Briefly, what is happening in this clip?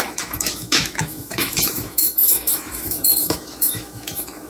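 A metal fork clinking and scraping against a dish, with a golden retriever chewing food taken off the fork. The sound comes as scattered short clicks and knocks over a faint steady hum.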